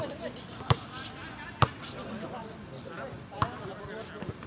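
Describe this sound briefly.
Basketball bouncing on an outdoor hard court.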